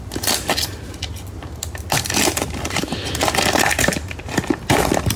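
A glossy black foil trading-card pack (Panini Mosaic bonus pack) crinkling in gloved hands as it is torn open, in irregular crackly bursts with the sharpest, loudest one about five seconds in.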